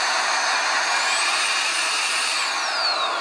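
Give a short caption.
Baseus A3 cordless handheld car vacuum cleaner running, with a rush of air and a high motor whine.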